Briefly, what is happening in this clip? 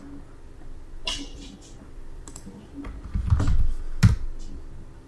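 Computer keyboard being typed on in short runs of clicking keystrokes, as ticker symbols are keyed into trading software.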